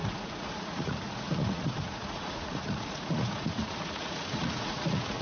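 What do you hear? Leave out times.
Heavy rain hitting a car's roof and windshield, heard from inside the cabin: a steady hiss over a dense, irregular patter of low thuds from large drops.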